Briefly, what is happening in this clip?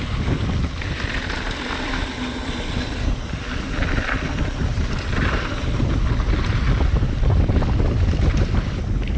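Wind rushing over the microphone of a camera riding on a mountain bike as it descends a dry dirt trail. Under it are the tyres rolling over dirt and scattered knocks and rattles from the bike over bumps.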